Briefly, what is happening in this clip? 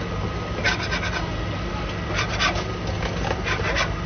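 Metal spatulas scraping and clicking against a large flat griddle as okonomiyaki are turned and shifted, about half a dozen short scrapes over a steady low hum.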